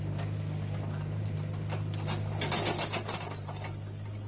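Electric drive motor and gearbox of a Huina radio-controlled toy dump truck running with a steady hum as it drives over dirt, with a cluster of clicks and crackles a little before the three-second mark.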